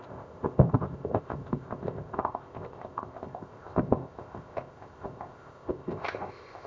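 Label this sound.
water lapping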